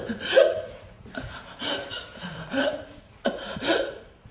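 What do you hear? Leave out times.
A young woman gasping and choking in short, repeated breaths as she is strangled.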